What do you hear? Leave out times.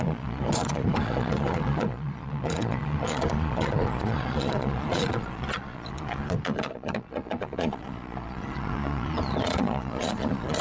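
A hand ratchet with a 10 mm socket clicking in short, uneven runs as it loosens the bolts holding a rear wing to a car's trunk lid.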